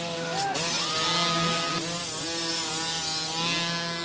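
Several small 50cc dirt bike engines revving at once, their high-pitched buzz overlapping at different pitches and rising and falling as the riders spin their rear wheels for grip in deep mud.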